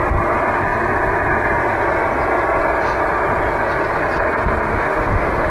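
Amateur radio transceiver's speaker giving out a steady band of receiver hiss, an open channel with no voice copied from the called station.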